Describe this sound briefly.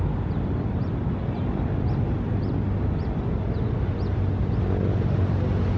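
Steady low rumble of outdoor ambience by a railway track.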